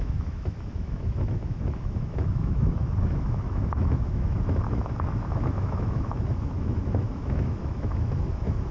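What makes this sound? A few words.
wind noise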